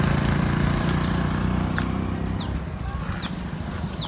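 A small bird repeating a short, high, sharply falling call several times, starting about one and a half seconds in, over a steady low rumble.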